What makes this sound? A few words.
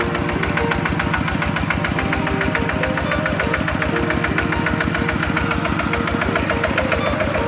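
diesel engine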